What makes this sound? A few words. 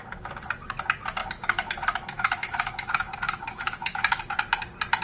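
spoon stirring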